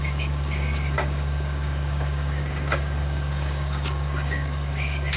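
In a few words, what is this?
metal parts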